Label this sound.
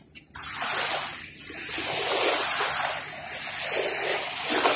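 ocean waves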